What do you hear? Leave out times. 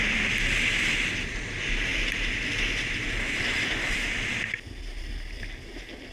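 Snowboard base and edges sliding and carving over packed snow: a steady scraping hiss that swells and eases with the turns.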